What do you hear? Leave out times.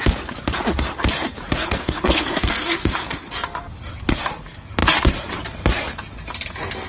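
Gloved punches landing on a Ringside heavy bag: irregular thuds in quick combinations.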